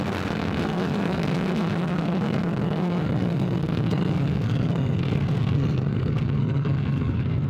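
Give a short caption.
Vega rocket's P80 solid-fuel first-stage motor burning during liftoff.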